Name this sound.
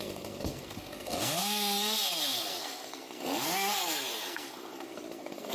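chainsaw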